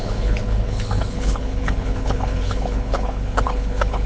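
A husky licking dog ice cream from a small tub held in a hand: quick, irregular wet lapping clicks, several a second, over a steady low hum.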